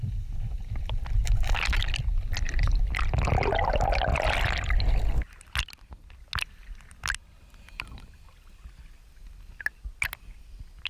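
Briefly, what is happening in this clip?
Underwater sound of a speargun shot at a wahoo: a sharp crack.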